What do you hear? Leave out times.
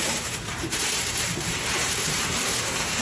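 Thin packing paper rustling and crinkling in irregular strokes as it is pulled off a rolled poster.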